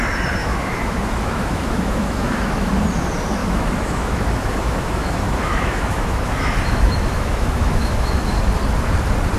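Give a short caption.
Winter woodland ambience.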